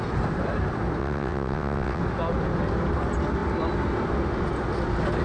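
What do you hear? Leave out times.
Steady road and engine rumble heard from inside a moving vehicle.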